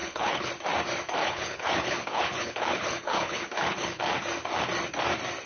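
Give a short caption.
Hand-operated pull-cord vegetable chopper with a plastic bowl, its cord pulled again and again to spin the blades through the vegetables.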